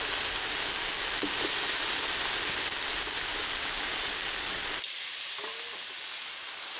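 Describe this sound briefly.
Chicken and chili curry paste sizzling in a large steel wok, stirred with a metal spatula that scrapes and knocks against the pan.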